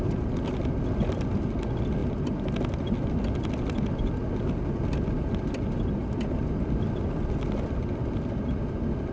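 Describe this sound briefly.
Off-road vehicle driving along a rough dirt track: steady engine and tyre rumble, with frequent small rattles and knocks from the bumpy ground.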